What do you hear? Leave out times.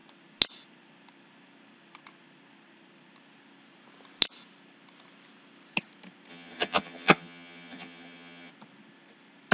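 Computer mouse clicks and keyboard keystrokes.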